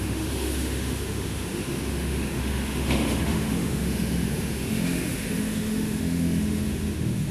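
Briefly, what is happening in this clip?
Heavy diesel trucks driving past one after another on a wet road, engines running low with tyre noise from the wet surface, and motorbikes passing among them.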